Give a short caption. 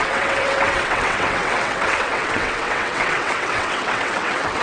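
Audience applauding steadily, a dense even clapping that holds at one level throughout.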